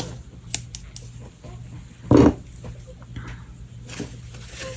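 Handling of craft tools and supplies on a tabletop: a few light clicks, then one loud knock a little over two seconds in, as of something set down hard, and soft rustling near the end, over a faint steady hum.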